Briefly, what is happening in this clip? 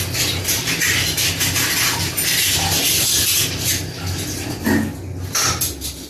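Fingers scraping dry paprika spice mix out of a ceramic bowl and sprinkling it onto slabs of pork fat on a plastic sheet: a run of light scratches and rustles.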